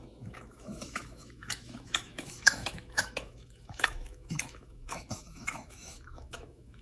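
English bulldog chewing dry Lucky Charms cereal: a run of small, irregular crunches and clicks, loudest a little before the middle.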